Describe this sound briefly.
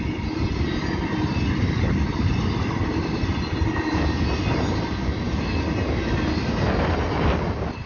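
Union Pacific double-stack intermodal freight cars rolling past: a steady rumble and clatter of wheels on rail, with a continuous high-pitched squeal from the wheels.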